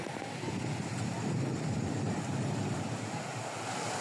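Wind rumbling on an open-air phone microphone over the wash of the sea, with two sharp clicks just after the start.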